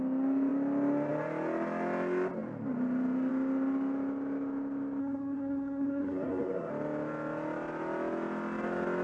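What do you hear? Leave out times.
Holden Commodore race car's V8 engine at racing speed, heard from inside the cabin: the pitch climbs under full throttle and drops sharply at each upshift, several times.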